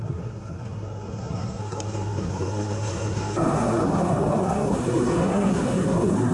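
Rescue helicopter's engine and rotor noise, a steady low hum heard from the ship's deck. About three and a half seconds in it cuts abruptly to a louder, denser noise heard from inside the cabin with the side door open.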